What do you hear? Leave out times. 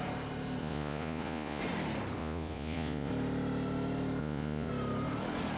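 ATV engine running under way, revving up and down, its pitch dropping and climbing again several times.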